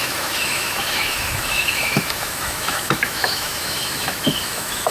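High-pitched wild animal calls in short repeated bursts, typical of riverside jungle. A few sharp clicks and knocks come in the second half, closer together near the end.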